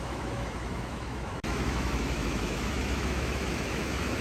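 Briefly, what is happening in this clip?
Ocean surf on a beach, a steady rushing noise with wind rumbling on the microphone.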